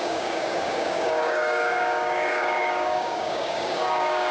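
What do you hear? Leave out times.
O-gauge model train running on three-rail track, with the steady sound of its wheels and several horn blasts from its onboard sound system.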